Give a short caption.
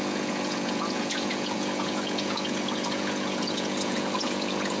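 Aquarium filter running: water trickling steadily over a low, even hum, with faint scattered ticks.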